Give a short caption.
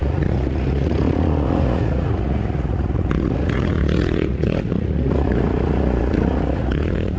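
Race ATV engine running hard over a rough woods trail, revving up and down repeatedly as the throttle is worked.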